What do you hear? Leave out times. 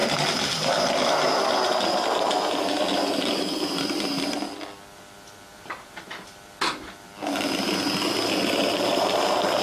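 Electrotren Taff Vale Railway 0-6-0 tank engine model running along the track: the five-pole electric motor whirring with a steady high whine, along with the sound of the wheels on the rails.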